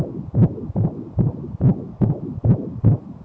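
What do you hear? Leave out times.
Fetal heartbeat heard through an ultrasound machine's pulsed-wave Doppler: a fast, even pulse of about 140 beats a minute.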